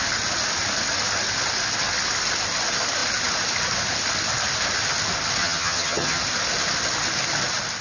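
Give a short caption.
Water rolling over the dished top edge of an artificial rock waterfall and falling into the pool below.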